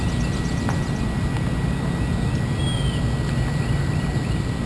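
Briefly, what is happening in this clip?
A domestic cat chewing a shrew, heard as a few faint clicks over a low steady hum.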